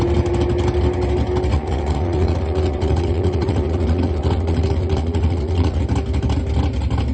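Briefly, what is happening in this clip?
A Chevrolet Cavalier drag car's engine running at idle.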